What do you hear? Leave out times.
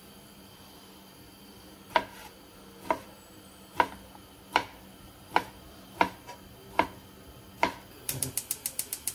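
Diced bacon frying in hot lard in a wok.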